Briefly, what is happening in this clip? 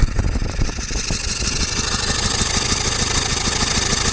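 Original Stanley steam car two-cylinder engine running steadily on compressed air, with a fast, even patter of exhaust beats and mechanical clatter.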